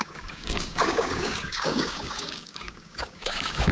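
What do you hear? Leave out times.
Water splashing at the surface as a gar strikes a small topwater spook lure.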